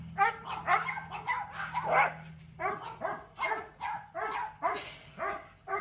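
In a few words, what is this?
dog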